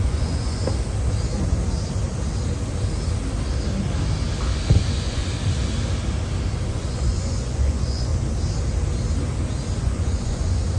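Steady outdoor background hiss with a low rumble underneath, and a single sharp click about four and a half seconds in.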